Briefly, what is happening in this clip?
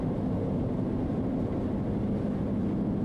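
A car being driven at steady speed, with a continuous low rumble of road and engine noise heard from inside the car.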